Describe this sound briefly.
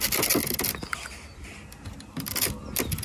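Utility knife sawing through a tightly tensioned seat-belt strap with rapid rasping strokes, in two spells with a short pause between.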